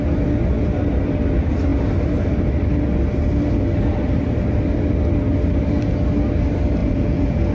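Steady airport gate ambience heard through the terminal window: a constant low rumble with a faint steady hum from the parked airliner and ground equipment, without change.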